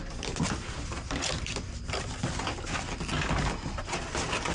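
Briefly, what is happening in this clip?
Cardboard box being opened and unpacked: flaps and packing inserts rustling and scraping, with a few sharper knocks.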